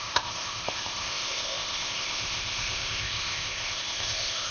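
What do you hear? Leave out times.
Marinated chicken hearts sizzling steadily in hot ghee in a non-stick frying pan as they are tipped in and pushed around, with a few sharp clicks of utensils against the pan.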